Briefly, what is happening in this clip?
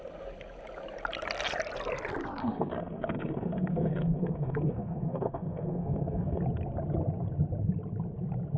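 Swimming-pool sound heard through a camera that is lowered into the water.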